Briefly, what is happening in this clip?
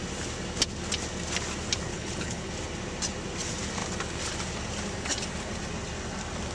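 Steady diesel engine and drivetrain drone heard from inside the cab of an M-ATV armoured vehicle. Scattered sharp clicks and rattles from loose gear and fittings come through it.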